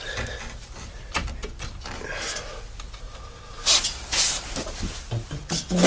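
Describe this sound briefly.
Scattered clicks, knocks and scraping of hands working the air-conditioning pipe fitting and pipes loose from a car's condenser: metal and plastic handling.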